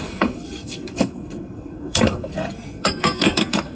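Kitchen bowls and spoons clinking and knocking: a few scattered sharp clinks, then a quick run of about five near the end.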